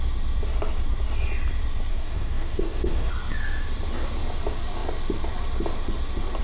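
Marker pen writing on a whiteboard: short scratches and taps, with a couple of brief squeaks. A steady low hum runs underneath.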